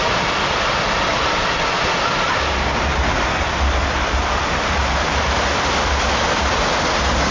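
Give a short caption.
Fountain jets falling into a pond: a steady rush of splashing water.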